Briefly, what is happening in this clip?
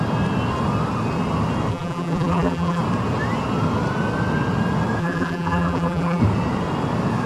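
Low, steady hum of a small general cargo ship's diesel engine as she manoeuvres slowly through the dock.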